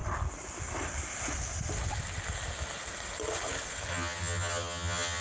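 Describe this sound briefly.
Metal spatula stirring and scraping minced chicken and lotus seeds in a metal kadai, with short scrapes against the pan over a steady sizzle as the mix fries down.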